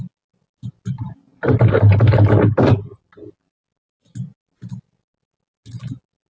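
Scattered clicks of a computer mouse and keyboard, with a louder, denser run of clatter lasting about a second, beginning a little under two seconds in.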